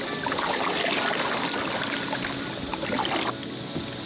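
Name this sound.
kayak paddle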